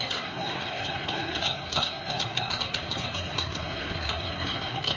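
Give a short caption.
Cylinder mower reel spun by a sharpening machine's motor: a steady mechanical run with dense, rapid ticking as the blades turn.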